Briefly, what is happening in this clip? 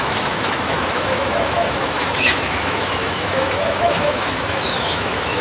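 Steady rain falling on broad leaves, with scattered drips.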